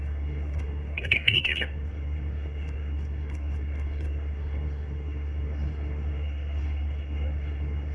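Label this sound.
bulbul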